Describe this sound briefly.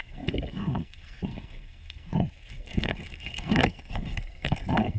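Underwater sound picked up by a freediver's camera in shallow water: irregular knocks and clicks from the diver's movement and gear against the rocks, over a low rumble.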